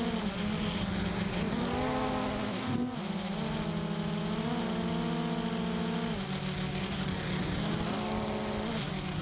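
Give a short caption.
Quadcopter drone's electric motors and propellers whining steadily, several tones at once, their pitch rising and falling several times as the drone changes speed.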